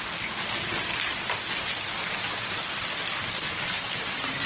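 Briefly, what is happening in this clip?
Heavy rain mixed with hail pelting the ground and paving: a steady, dense hiss with scattered sharp ticks of hailstones striking.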